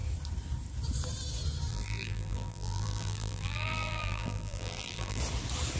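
A goat bleats once, about three and a half seconds in, over a low rumble, with a few sharp clicks near the end.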